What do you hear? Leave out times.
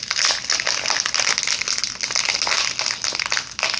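Snack wrapper crinkling and crackling in the hands, handled steadily as it is worked open.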